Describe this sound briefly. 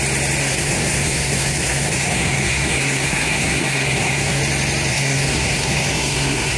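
Steady mechanical hum with a low drone, like an engine running at idle, with faint voices behind it.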